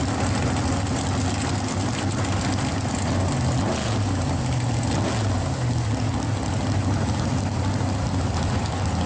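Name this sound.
car engine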